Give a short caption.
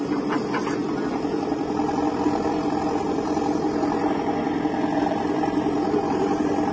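Diesel engines of a backhoe loader and a tractor running steadily at an even pitch.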